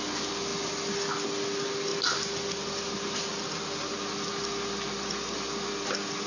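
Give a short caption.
Steady machine hum over a constant hiss, with a few faint clicks.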